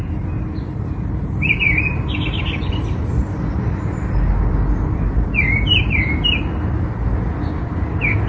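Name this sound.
bird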